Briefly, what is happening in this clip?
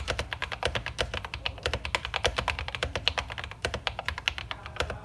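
Continuous typing on a Tester 68 custom mechanical keyboard with lubed Porcelain Blue switches, case foam, PE foam and tape mod, and Geekark BOW keycaps: a dense run of keystroke clacks broken by a few brief pauses.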